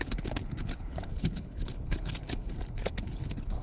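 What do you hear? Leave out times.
A landed yellowtail amberjack (dorado) thrashing on rock, its body and tail slapping and knocking against the stone in quick, irregular strikes.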